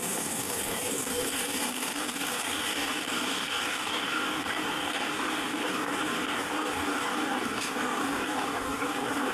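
Tap water running in a steady stream into a bucket of car shampoo, filling it and whipping up suds.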